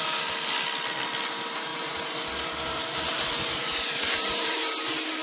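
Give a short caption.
Radio-controlled scale model Hughes 500 helicopter in flight.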